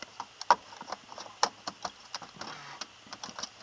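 A string of irregular sharp clicks and knocks, several a second, with the loudest just under a second in, another about a second later and one near the end.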